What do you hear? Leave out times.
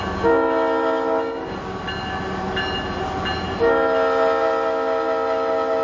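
Leslie S5T five-chime air horn on a CSX freight locomotive sounding the grade-crossing pattern of long, long, short, long. The low rumble and clatter of the passing train fill the gaps between blasts.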